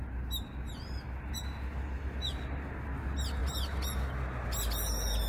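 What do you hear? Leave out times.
Birds giving high, thin, wavering calls at irregular intervals.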